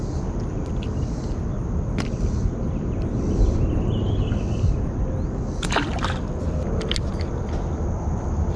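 Steady low outdoor background noise, with a few scattered light clicks and knocks as a small fish is handled and unhooked.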